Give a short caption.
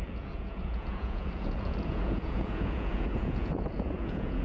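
Air New Zealand Boeing 787-9's Rolls-Royce Trent 1000 jet engines at take-off power: a steady low rumble as the airliner accelerates down the runway away from the microphone. Wind buffets the microphone throughout.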